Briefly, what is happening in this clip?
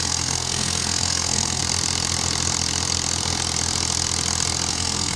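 New Holland Al-Ghazi 65 hp tractor engine running at a steady speed under load as it powers a wheat thresher, with the thresher's even high hiss over the engine note.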